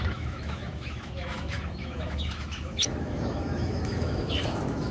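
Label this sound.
budgerigar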